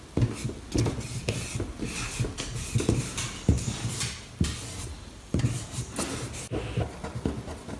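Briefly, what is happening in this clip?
Charcoal scratching and rubbing across drawing paper in quick, irregular strokes.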